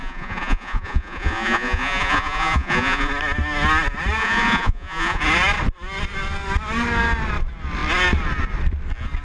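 Motocross dirt bike engine revving hard, its pitch climbing and dropping through gear changes, with a sharp drop when the throttle is chopped about six seconds in. Wind buffets the helmet-mounted microphone.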